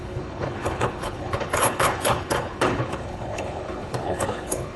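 Light metallic clicking and clinking of steel washers and a nut being fitted by hand onto a carriage bolt, a scatter of sharp ticks that come thickest in the middle, the loudest a little before three seconds in.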